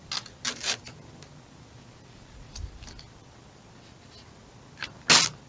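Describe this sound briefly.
Vvivid vinyl wrap film being worked onto a car hood with a squeegee: the sheet is lifted and pressed back down in a few short scrapes and crackles.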